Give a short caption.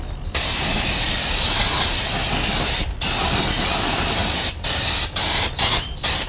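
Aerosol can of brake cleaner spraying onto a disc brake to wash off brake dust.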